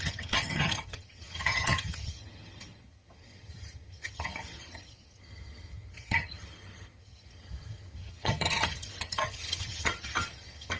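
Metal moped exhaust pipe handled on a concrete floor: irregular clinks, knocks and scrapes. They come in two busy stretches, at the start and again near the end, with a single sharp knock in between.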